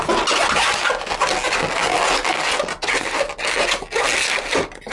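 Inflated 260Q latex modelling balloon being twisted and handled, in a continuous run of rubbery squeaks and rubbing.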